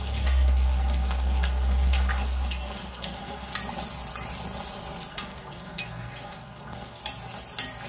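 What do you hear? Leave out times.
Neyyappam batter deep-frying in hot oil in a metal kadai.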